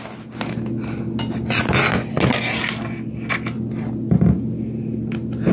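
Handling noise: several sharp clicks and knocks, the strongest about one and a half, two and four seconds in, over a steady low hum.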